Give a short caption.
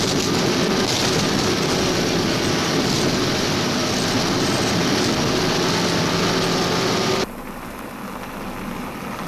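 A telephone ringing.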